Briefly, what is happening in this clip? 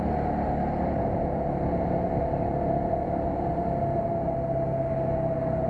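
Motorcycle engine running steadily while riding, heard from on the bike, with road and wind rush and a steady whine over the engine note.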